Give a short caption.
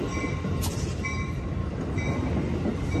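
Amtrak Capitol Corridor bilevel passenger train pulling into the station close by, its cars rumbling past on the rails.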